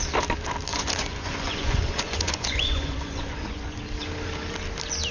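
Wind rumbling on the microphone with scattered crackles, over a faint steady hum from the electric motor of a Skyartec Cessna 182 RC plane flying overhead. A bird gives a short, steeply falling whistle about four times.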